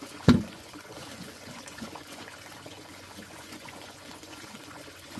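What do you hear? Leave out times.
Steady trickle of running water.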